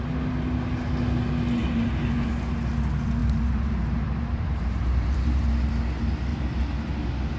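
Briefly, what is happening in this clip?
An engine running steadily with a low rumble.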